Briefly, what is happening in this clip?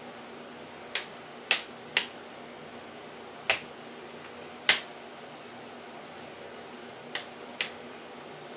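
Metal spoon clicking against the bottom of a metal baking pan as it is poked down through uncooked mac and cheese, about ten sharp, separate clicks at uneven intervals.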